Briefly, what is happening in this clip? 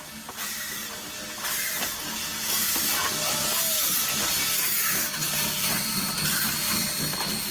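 Steam locomotive No. 110 passing close by, its steam hissing.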